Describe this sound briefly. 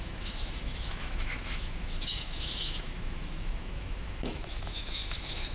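Dyed gym chalk being crushed and crumbled by hand: dry crunches and sharp snaps with the hiss of powder rubbing between the fingers.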